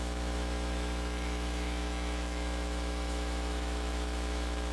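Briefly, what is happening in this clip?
Steady electrical mains hum with a stack of overtones under a constant hiss, unchanging throughout: the noise of the audio chain, with no other sound on the track.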